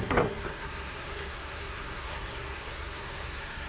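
Steady hiss with a low hum, the background noise of an old film soundtrack, after a brief voice sound in the first half second.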